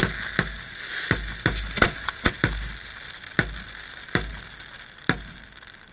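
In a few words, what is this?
fireworks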